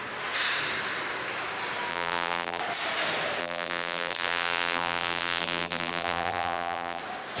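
Ice hockey game in a rink: skates on the ice, stick and puck knocks and spectators' calls over a steady crowd murmur in a large echoing hall, with a sudden loud burst near the end.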